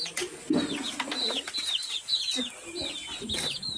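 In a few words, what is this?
chick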